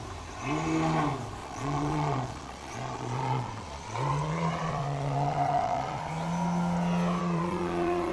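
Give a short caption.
Engine and propeller of a 95-inch 3DHS Extra 330 giant-scale RC aerobatic plane in flight.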